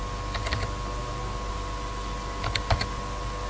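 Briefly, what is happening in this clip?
Computer keyboard being typed on in scattered, irregular keystrokes, some in quick little runs, over a steady faint electrical hum.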